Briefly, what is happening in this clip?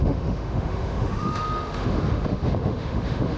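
Sterling L7500 truck's Caterpillar 7.2-litre inline-six diesel engine running.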